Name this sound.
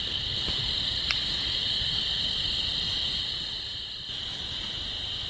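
crickets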